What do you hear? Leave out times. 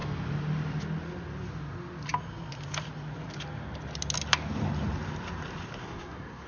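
Ratchet wrench clicking in short runs and metal tools clinking as bolts are fitted during reassembly of a diesel engine's intake manifold and EGR valve, over a low steady hum.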